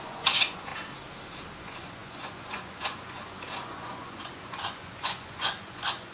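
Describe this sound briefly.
Light metallic clicks as a belt-drive clutch basket is turned and worked by hand on its hub.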